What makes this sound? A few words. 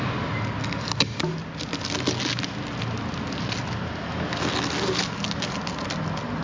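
packing tape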